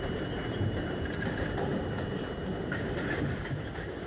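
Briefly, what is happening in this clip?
An R42 subway car running on elevated track, heard from on board: a continuous rumble of wheels on rail broken by frequent short clicks.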